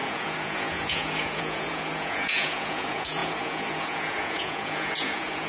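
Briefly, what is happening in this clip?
A metal spoon tapping eggshells to crack them over a ceramic bowl.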